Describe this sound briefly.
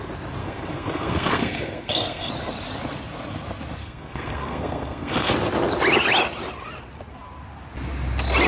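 Arrma Typhon RC buggy's brushless electric motor and drivetrain running in bursts of throttle, with tyres scrabbling on loose dirt, as the newly rebuilt rear differential is run in. Wind rumbles on the microphone.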